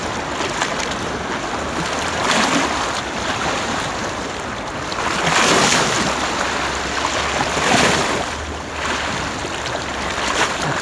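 Small waves washing and splashing over shoreline rocks, surging about four times, loudest about five and a half seconds in.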